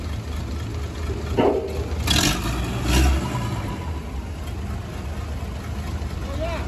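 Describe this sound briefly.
Diesel engine of a Dynapac CP27 pneumatic-tyred road roller running with a deep, steady rumble.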